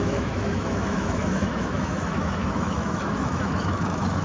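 Steady low rumble of a diesel locomotive moving slowly through a road level crossing, with road vehicles idling close by.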